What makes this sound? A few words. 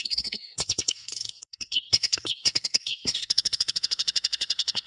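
shrike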